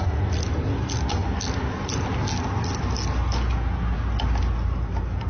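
Ratcheting box-end wrench clicking in short irregular runs, a few clicks a second, as it works a half-inch U-joint nut loose, with one sharper click near the end. A steady low hum runs underneath.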